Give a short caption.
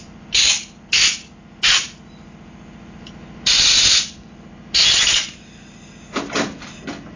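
Compressed-air blow gun blowing rust residue out of nitrous oxide transfer pump parts.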